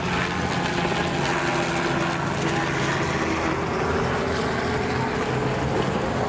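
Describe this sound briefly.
Diesel engine of a three-axle off-road trial truck running under load as it crawls over a dirt mound, its note drifting up and down a little.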